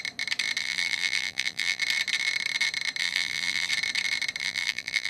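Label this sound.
Geiger counter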